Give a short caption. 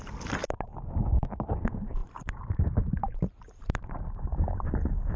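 Flowing water in a shallow rocky creek heard from under the surface: a dense, muffled rumble and gurgle with scattered clicks and knocks.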